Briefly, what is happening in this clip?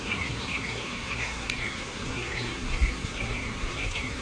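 Outdoor ambience: a small bird chirping over and over in short, quick notes, over a low, steady rumble.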